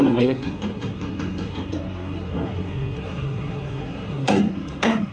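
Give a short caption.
Steady low machinery hum of a construction site.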